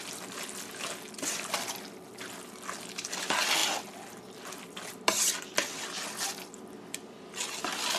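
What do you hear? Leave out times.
Metal spoon stirring a thick mixture of macaroni, egg, evaporated milk and grated cheddar in a stainless steel pot: irregular wet stirring strokes.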